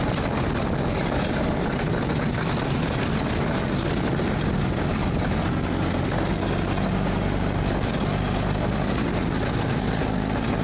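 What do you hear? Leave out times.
Off-road buggy's engine running steadily as the buggy drives over a rough dirt track, mixed with a dense noise of wind and rattling that keeps up throughout.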